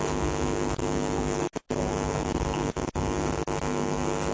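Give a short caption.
Steady electrical mains hum, a stack of evenly spaced steady tones, cutting out to silence briefly a few times.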